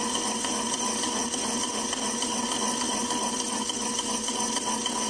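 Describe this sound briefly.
Metal lathe running, its cutting tool turning a spinning round metal workpiece: a steady machining sound with several steady tones.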